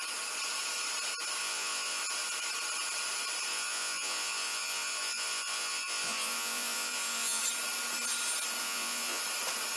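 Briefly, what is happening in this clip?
Table saw running with a steady motor whine.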